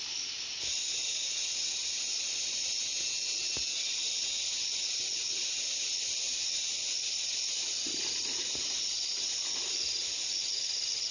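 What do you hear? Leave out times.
A chorus of insects droning high and steady in dense vegetation, with faint leaf rustles now and then.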